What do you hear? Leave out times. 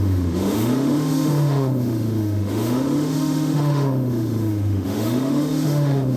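Toyota Hilux GR Sport's diesel engine revved through a full straight-pipe exhaust.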